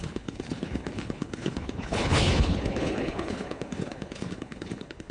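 A rapid rattle of sharp cracks, many a second, with a louder burst about two seconds in, fading out toward the end.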